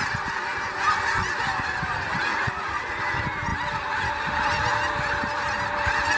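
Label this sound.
goose flock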